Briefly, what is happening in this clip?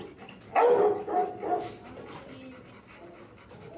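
Dogs barking in a shelter kennel.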